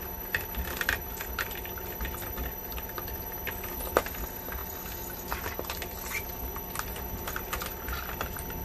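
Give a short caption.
Twin-shaft shredder running.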